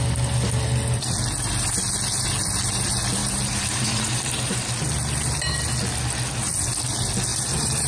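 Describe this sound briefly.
Flour-coated okra deep-frying in hot oil in a stainless steel saucepan: a steady sizzle over a low hum, with two sharp metal clicks from the tongs against the pan.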